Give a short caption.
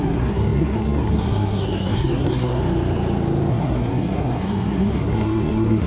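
Rental go-kart engine running under load on track, heard from on board.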